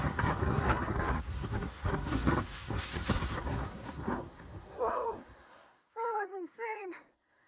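Loud rushing noise of a board sliding fast down a steep sand dune, with wind buffeting the microphone and sand spraying. It dies away about four and a half seconds in as the board comes to a stop, and is followed by a few short wordless vocal exclamations.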